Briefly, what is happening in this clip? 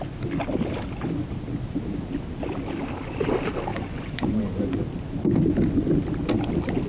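Speckled trout splashing and thrashing at the surface beside a kayak as it is played in on a rod, with scattered knocks against the hull. Two sharp thumps.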